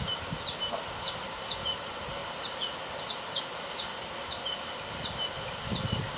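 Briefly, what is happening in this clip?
Fledgling American goldfinch begging for food.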